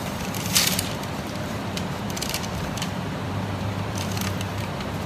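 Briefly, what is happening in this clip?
Light crackling, rustling and a few short clicks as a silicone pastry brush dabs glaze over a folded pizza on parchment paper.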